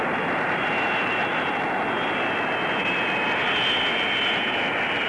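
Military jet aircraft engine running with a steady roar and a high whine that rises a little about three and a half seconds in, as aircraft arrive at the air base.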